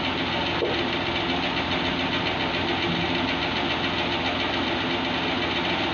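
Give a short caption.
Nafees 26 HP horizontal single-cylinder diesel engine with a large flywheel, a slow-speed engine rated at 275 rpm, running steadily.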